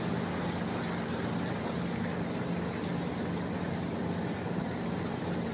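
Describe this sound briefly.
Concrete mixer truck's diesel engine running steadily, turning the drum as wet concrete pours out down the chute and onto a tremie hopper grate.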